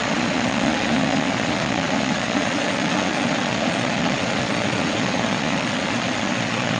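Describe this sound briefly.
Steady, unbroken rushing noise with no speech.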